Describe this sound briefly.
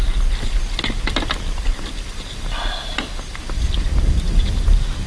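Low rumble of wind and water at the kayak.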